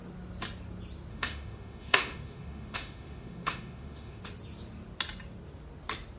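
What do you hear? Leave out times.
Hand cutting of tall grass and weeds with a long-handled blade.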